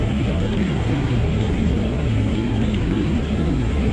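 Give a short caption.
Steady, loud cabin noise of a Boeing 787-8 Dreamliner climbing out after takeoff: its jet engines and rushing air, heard from a window seat beside the engine.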